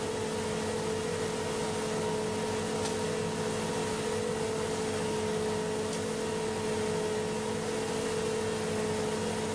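Swabbing unit's machinery running steadily: a constant engine drone with a steady whine held at one pitch over it.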